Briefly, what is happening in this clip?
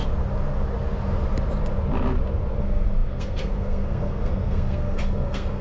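Steady low machinery rumble with a faint hum, heard inside an enclosed lifeboat's hull, with a scatter of sharp clicks and taps as the fastener of a small storage hatch cover is handled.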